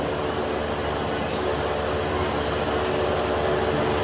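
Steady background hum and hiss with a faint held tone, even throughout.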